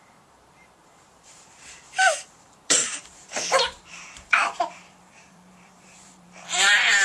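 A young child's voice: four short, sharp vocal outbursts, then a long high-pitched squeal near the end.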